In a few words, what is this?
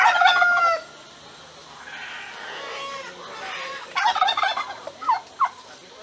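rooster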